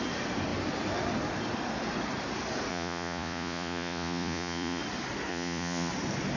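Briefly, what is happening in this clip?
Steady outdoor city ambience: a continuous rushing noise of distant vehicles, with a few faint short high tones.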